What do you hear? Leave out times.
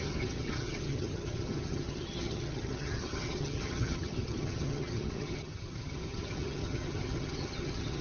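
Zucchini curry cooking in a frying pan: a steady sizzle and bubbling over a low hum.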